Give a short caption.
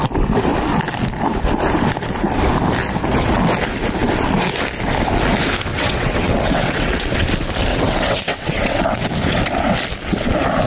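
A cow munching leafy greens and grass at close range: dense, continuous crunching and rustling as it chews.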